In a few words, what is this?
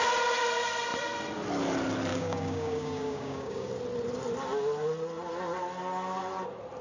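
race car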